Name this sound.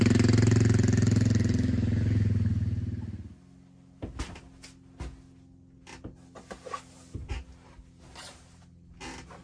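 ATV engine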